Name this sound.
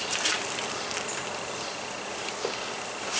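side curtain panel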